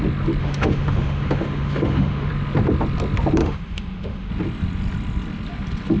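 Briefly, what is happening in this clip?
Water slapping against an aluminum boat's hull, with scattered knocks and clicks from fishing tackle and a catfish being reeled in and swung aboard.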